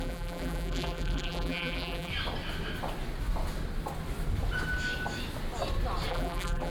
Gongguan Station, Taipei City - MRT station
Outside MRT station, Go into the station, Traffic Sound